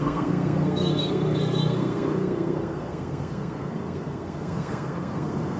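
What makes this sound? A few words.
traffic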